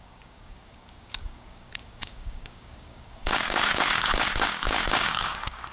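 Beretta 21A .22 LR pistol fired in a fast string of about seven shots in roughly a second and a half, starting about three and a half seconds in, each crack trailing a short echo. The Remington Thunderbolt rounds cycle through without a jam.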